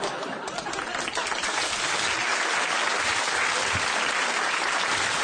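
Studio audience applauding: the clapping builds about a second in and then holds steady.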